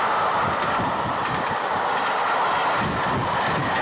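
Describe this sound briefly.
Gusty wind buffeting the microphone.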